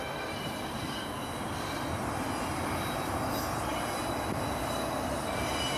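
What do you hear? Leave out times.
Kansas City Southern diesel locomotive's air horn sounding the standard grade-crossing signal: long, long, short, long. The passing train's wheel and running noise carries on between the blasts and after them.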